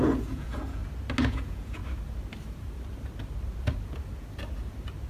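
Light plastic clicks and taps from hands handling a clear plastic CD jewel case and the disc inside. The loudest click comes about one and a half seconds in, with a few fainter ticks scattered after it.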